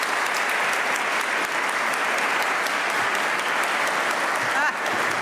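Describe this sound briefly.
Steady applause from a roomful of people clapping together, holding at an even level throughout.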